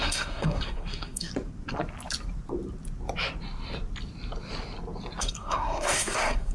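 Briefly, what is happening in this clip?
A person chewing close to a lavalier microphone: wet mouth clicks and smacks with crunchy bites, while eating cured parma ham and green grapes.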